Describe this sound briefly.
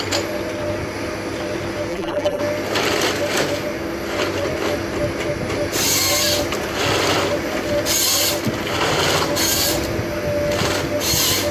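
Komatsu tracked forest harvester working.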